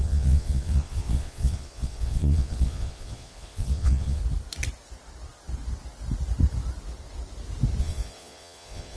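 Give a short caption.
Wind buffeting the microphone in irregular low rumbling gusts, heaviest through the first two-thirds, with a few sharp clicks.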